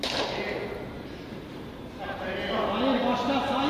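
A football kicked once with a sharp thud about a quarter-second in, echoing in a large covered hall. Faint distant voices of players follow in the second half.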